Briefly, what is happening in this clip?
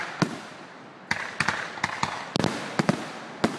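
Aerial fireworks shells bursting one after another in sharp bangs.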